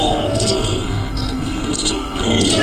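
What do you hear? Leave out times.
Budgerigars chirping continuously in short, high-pitched chirps, one after another, over a steady low hum.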